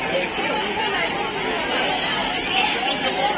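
Crowd chatter: many people talking at once, a steady babble of overlapping voices.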